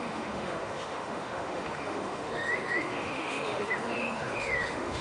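Birds chirping, a cluster of short sliding chirps in the second half, over a steady even background hum.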